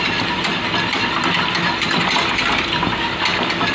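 Wire whisk stirring a thickening béchamel sauce in an enamelled saucepan, its wires clicking quickly and irregularly against the pan.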